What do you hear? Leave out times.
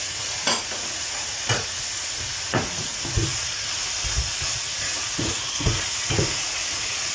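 Chicken pieces frying in olive oil with onion, garlic and ginger in a frying pan: a steady sizzle, with scattered knocks of a wooden spatula against the pan as the pieces are turned.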